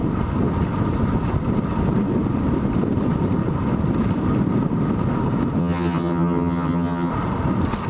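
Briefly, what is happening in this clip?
Steady wind buffeting and road rumble of a bicycle riding on pavement, heard through a handlebar-mounted camera in its housing.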